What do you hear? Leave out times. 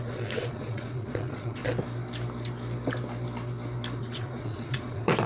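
Oyster shells, a knife and plates clicking and clacking as cooked oysters are pried open with a knife on a cutting board and eaten at the table.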